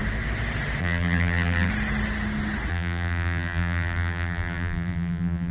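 Crushed stone pouring off the raised bed of a tipping dump trailer in a steady hiss that fades away about four and a half seconds in, over the truck's diesel engine running steadily.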